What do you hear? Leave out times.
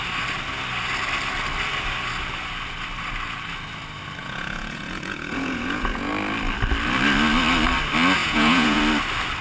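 KTM EXC-F 250 single-cylinder four-stroke dirt bike engine under way, revving up and backing off over and over as the bike accelerates and slows.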